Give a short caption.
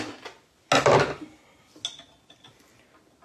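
Metal parts of a heat press knocking and clanking as an attachment is lined up and fitted back on.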